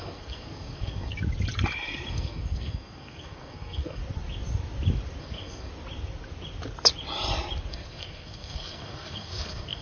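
Water being scooped and slopped by hand and cup from a hollow in a baobab trunk, in short splashy bursts near the start, about one and a half seconds in and about seven and a half seconds in, with a sharp click just before the last. A faint regular tick, about two a second, sounds behind it.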